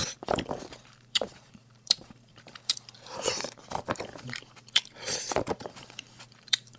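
A man slurping and chewing creamy seafood noodles (cream jjamppong) close to a microphone. The wet mouth sounds and clicks come in short irregular bursts, a few each second.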